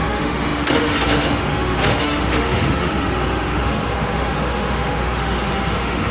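Diesel engines of a crawler excavator and a wheel loader running steadily, with a thin steady whine over the low rumble. A couple of short knocks come about a half and one and a half seconds in.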